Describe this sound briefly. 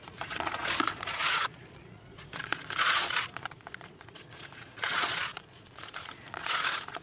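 Hands crushing and crumbling dry, gritty squares, the grains crunching and falling into a plastic tub.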